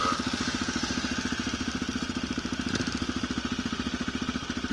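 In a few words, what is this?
ATV engine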